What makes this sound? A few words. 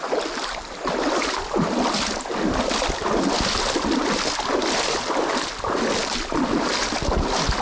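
wading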